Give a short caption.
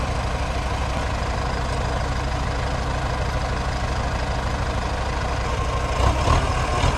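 Kubota farm tractor's diesel engine idling steadily.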